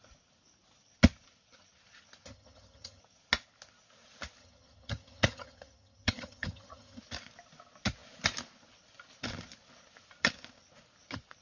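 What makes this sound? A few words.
knocks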